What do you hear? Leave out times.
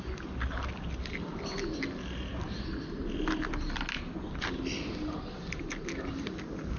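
Cat crunching dry kibble.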